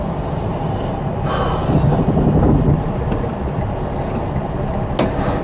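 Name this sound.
car crash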